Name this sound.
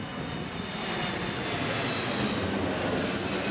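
jet airliner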